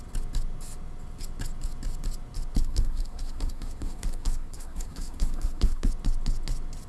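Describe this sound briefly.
Paintbrush working acrylic paint on a paper palette, a continuous run of soft, scratchy brush strokes and dabs.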